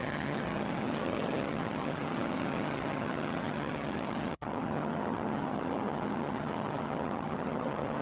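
Steady running noise of Keikyu electric trains at a station platform, broken by a short gap about halfway through; in the second half a Keikyu 1000 series stainless train is approaching.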